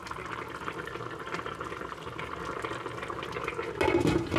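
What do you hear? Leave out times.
Curry simmering in a pan with a steady crackle of bubbling.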